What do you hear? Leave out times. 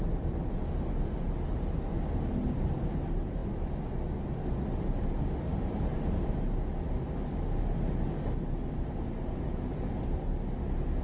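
Heavy earthmoving machinery's engine running steadily, low-pitched and even.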